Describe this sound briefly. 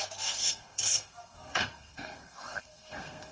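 Noodles being tipped and scraped out of a stainless steel bowl onto a plate: a few short scrapes and clinks of metal on metal.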